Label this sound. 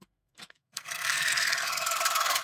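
metalworking tools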